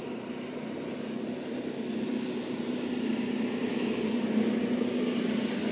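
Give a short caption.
Motorboat engine running steadily as the boat speeds past close to shore.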